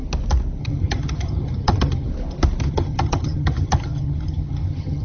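Typing on a computer keyboard: a run of irregular keystrokes, a few a second.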